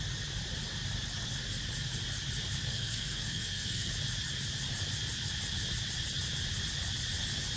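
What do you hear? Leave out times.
Steady high-pitched chorus of insects.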